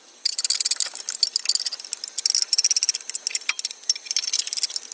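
Ratchet wrench clicking rapidly as the wheel nuts are run on, starting about half a second in.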